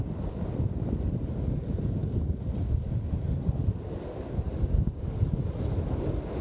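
Strong gusty wind buffeting the microphone in a heavy low rumble, over the wash of waves. A brighter rush of surf rises near the end.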